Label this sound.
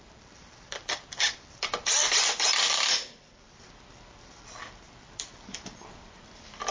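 cordless screwdriver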